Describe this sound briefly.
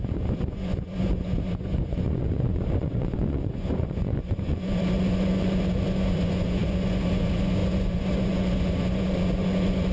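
Honda CBR600RR's inline-four engine running at a steady cruise over a constant rush of wind and road noise.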